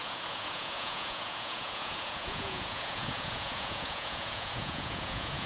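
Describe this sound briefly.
Runoff water rushing through erosion gullies beside a road, a steady, even rush, as the flow eats away at the road's sand foundation.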